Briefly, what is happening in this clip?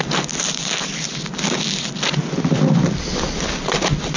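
Frozen, frost-stiffened insulated gloves crinkling and crackling as they are squeezed and flexed close to the microphone, in irregular sharp crackles.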